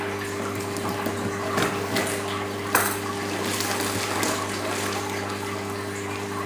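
Plastic wrap and packing tape crinkling and tearing as a taped cardboard box is opened by hand, with a few sharp clicks about halfway through. A steady low hum runs underneath.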